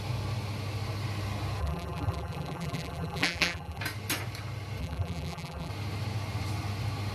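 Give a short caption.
Metal spatula clinking against a stainless steel wok while stirring: about a dozen sharp clinks, spaced irregularly, over a steady low hum.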